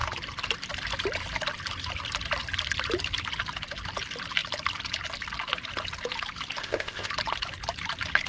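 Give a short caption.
Water trickling and splashing steadily into a garden pond from a small rock waterfall, a continuous patter with many small droplet ticks.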